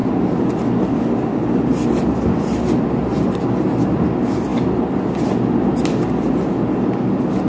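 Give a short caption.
A steady low hum runs underneath faint, irregular soft taps and scuffs of hands kneading yeast dough on a floured countertop.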